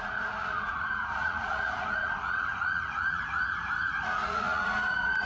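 Emergency vehicle sirens overlapping. A wail falls in pitch over the first two seconds while a rapid yelp repeats about three times a second. About four seconds in, a second siren starts a rising wail.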